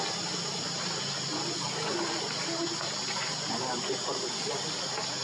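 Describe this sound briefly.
A steady, high-pitched insect chorus, with faint short chirps and clicks scattered through it.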